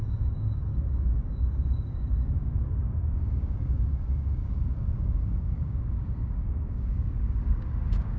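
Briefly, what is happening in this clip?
Jaguar XK120's 3.4-litre straight-six idling with a steady low rumble.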